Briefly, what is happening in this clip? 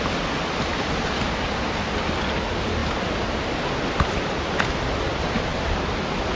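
Steady rush of flowing water from a mountain stream.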